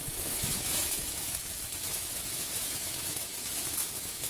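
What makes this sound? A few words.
firework fountain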